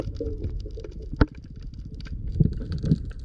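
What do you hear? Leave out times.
Underwater sound picked up through a camera housing: low, uneven rumbling of moving water with many scattered faint clicks.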